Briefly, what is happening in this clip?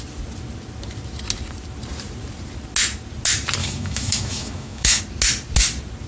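Many sharp, irregular metal clicks and clanks as an old hand drill brace is handled and its chuck is twisted. Before that there is a faint hiss.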